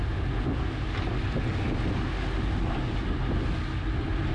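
Fishing boat's engine running steadily under way, with wind buffeting the microphone and the rush of wake water behind the stern.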